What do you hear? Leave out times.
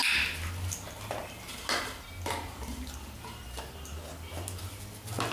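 Dog bowls knocking and clinking together as a dog noses a small tub against a larger bowl: a string of separate sharp knocks and clinks, some ringing briefly.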